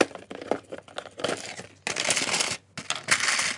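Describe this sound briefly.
Small hard plastic toy parts clattering and rattling against a plastic storage box as it is handled and tipped out, in several bursts with short pauses between.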